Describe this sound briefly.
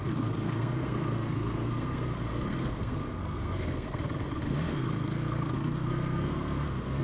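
Honda TRX450ER quad's single-cylinder four-stroke engine running hard under throttle, its pitch shifting as the rider works the throttle.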